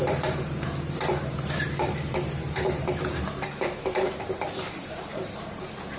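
A silicone spatula ticks and scrapes against a kadai while stirring a thick mashed-potato filling. The clicks come irregularly, a few a second, over a low steady hum that stops about halfway through.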